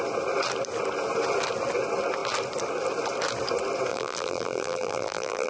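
Water spraying inside a running dishwasher, heard from within the tub: a steady hiss and splash, with a louder burst of spray about once a second as the rotating spray arm's jet sweeps past.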